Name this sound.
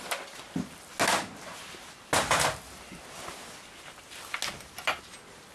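impact wrench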